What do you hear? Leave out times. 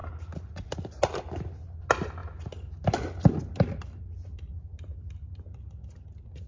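Pickleball rally.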